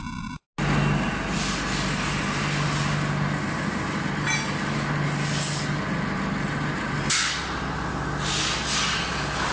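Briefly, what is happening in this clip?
Steady workshop machinery hum.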